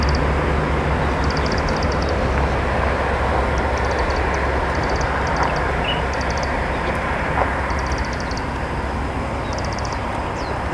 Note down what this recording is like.
Birds singing, Traffic Sound, Zoom H2n MS+XY